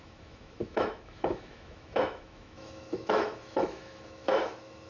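Steel tap handles and die stocks of a Wells Brothers Little Giant tap and die set knocking and clinking as they are set into their fitted wooden case: about eight sharp knocks, two of them ringing briefly.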